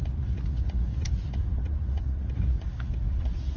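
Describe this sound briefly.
Cabin noise of a BMW X5 30d's straight-six diesel and tyres driving slowly: a steady low rumble.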